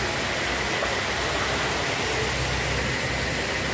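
Steady rush of churning, foaming river water at a weir, an even unbroken hiss.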